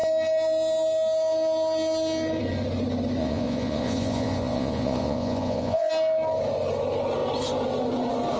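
Diesel freight locomotive's air horn sounding a long, steady blast that ends about two and a half seconds in. The locomotive then passes close by with its engine working hard at full throttle, a heavy rumble with wheels on the rails, and gives a short horn toot about five and a half seconds in.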